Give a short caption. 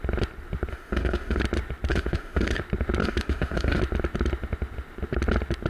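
A dog-drawn cart and its handlebar-mounted camera rattling and knocking without pause as the cart runs fast over a rough dirt trail, over a heavy low rumble.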